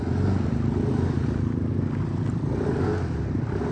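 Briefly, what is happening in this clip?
A motor vehicle's engine running steadily, its pitch drifting slightly.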